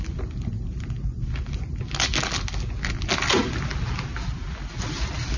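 Thin blue plastic barrier sleeves being peeled off and crumpled in gloved hands: short bursts of crinkling and tearing about one and a half and three seconds in, the second the loudest.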